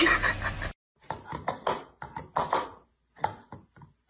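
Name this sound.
plastic bowl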